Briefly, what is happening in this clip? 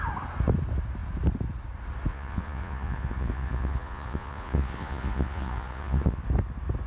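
Wind buffeting the microphone in a moving car.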